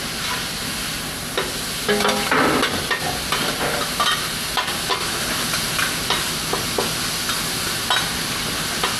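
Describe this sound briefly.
Beef and vegetables sizzling on a hot steel teppan griddle, with the sharp clacks and scrapes of metal spatulas chopping and turning the food, many times throughout.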